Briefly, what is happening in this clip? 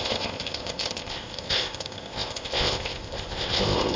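Truck-mounted loader crane working: a steady low hum from the truck's engine and hydraulics.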